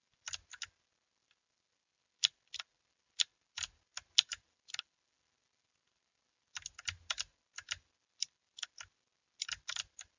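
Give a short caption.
Typing on a Redragon mechanical keyboard.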